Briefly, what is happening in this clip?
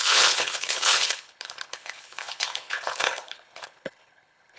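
Crinkling and handling of a paper microwave-popcorn bag.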